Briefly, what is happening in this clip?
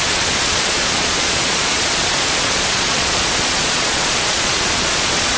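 Loud, steady static hiss like white noise, strongest in the high range, with no speech or other sound through it: a corrupted sound track in place of the talk.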